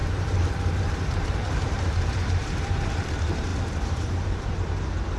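Steady low rumble of a diesel train, heard from inside a passenger carriage with the window open.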